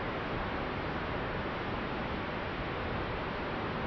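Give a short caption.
Onboard recording of an RC F4U Corsair warbird in flight: a steady, loud rush of wind over the camera microphone mixed with the propeller and its brushless electric motor (Cobra C-2820/12), with a faint steady tone underneath.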